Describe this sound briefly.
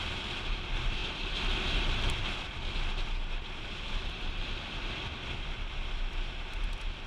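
Wind buffeting the microphone of a helmet camera on a mountain bike at speed, over the hiss of knobby tyres rolling on a dry dirt trail, with occasional small knocks and rattles.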